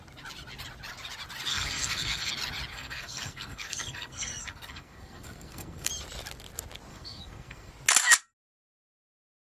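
A flock of black-headed gulls calling, a dense chatter of cries about one and a half seconds in, then scattered single cries. Near the end a short loud burst of noise, then the sound cuts out to complete silence.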